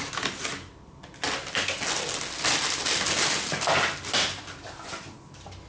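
Packing paper and wrapping crinkling and rustling as it is pulled out of a nested aluminium pot, in two bursts of crackling with a couple of louder crackles about four seconds in, then quieter.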